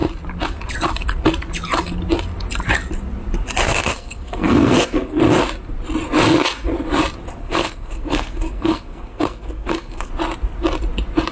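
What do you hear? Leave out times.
Close-miked eating-show sounds: crunching, scraping and crackling from a green powder-coated food block as it is handled and bitten.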